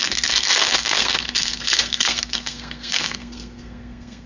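Trading card pack wrapper from a 2022-23 Donruss Optic basketball box crinkling as it is torn open and handled, a dense crackle that stops about three and a half seconds in.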